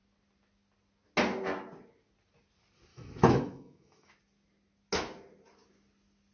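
Three sharp clanks with short decays, about two seconds apart, as the Ford Model T's hinged sheet-metal hood side panel is handled and lifted open.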